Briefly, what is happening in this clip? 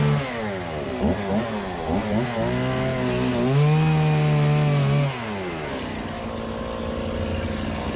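Stihl MS 170 two-stroke chainsaw cutting into a wooden slab at high revs. Its engine speed swings up and down repeatedly as the throttle is worked through the cut.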